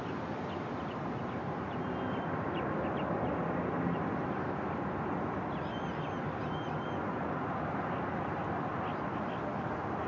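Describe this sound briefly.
Steady background ambience hum with short, faint bird calls scattered through it.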